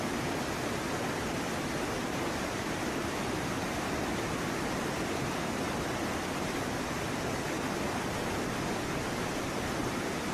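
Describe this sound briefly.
Steady rushing noise of wind and sea on an outdoor microphone, even and unchanging, with no distinct splashes or other events.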